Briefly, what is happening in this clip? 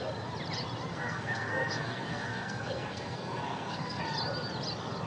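Forest ambience of many birds calling at once: overlapping chirps and whistled notes over a steady background hiss.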